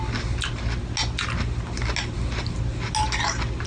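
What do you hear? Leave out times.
Close-miked chewing of a mouthful of pho noodles, with a metal fork clinking and scraping against a glass bowl as noodles are stirred and lifted.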